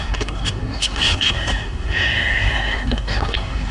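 Handling noise as a camera phone is taken off its tripod and carried by hand: scattered light clicks and rubbing, with one sharper click about three and a half seconds in.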